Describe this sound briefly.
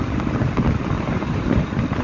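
Wind rushing over the microphone along with engine and road noise from a moving motorcycle.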